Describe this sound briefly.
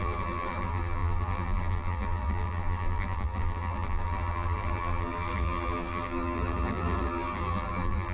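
2002 Honda CR250R's single-cylinder two-stroke engine running steadily while the bike is ridden along a dirt trail.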